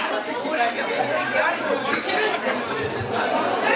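Audience chatter: many voices talking at once in a large, echoing hall.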